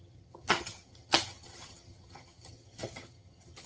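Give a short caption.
Flour bag crinkling and tapping as flour is shaken out of it into a stainless steel mixing bowl: faint, irregular sharp clicks and rustles.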